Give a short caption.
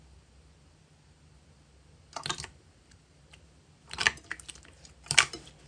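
Hand pressing and poking into glossy slime, squeezing out a long series of sharp, separate pops and clicks.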